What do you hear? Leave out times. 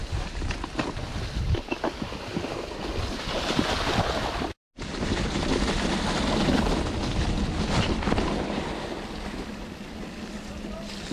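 Wind rushing over the microphone with rumbling tyre noise while mountain-biking on a trail.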